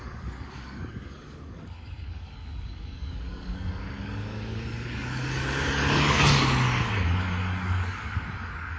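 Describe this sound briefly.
VW Passat 1.8T turbocharged four-cylinder on its stock exhaust, heard from inside the cabin, accelerating through the gears, the engine pitch climbing and dropping at each shift, with a short turbo blow-off valve whoosh at the gear changes, about three in all.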